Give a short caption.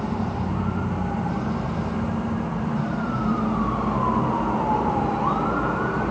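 Emergency vehicle siren wailing.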